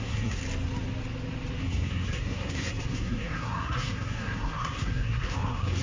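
Steady low hum of an idling fire engine, with faint voices and short clicks and scuffs as people file down stone steps.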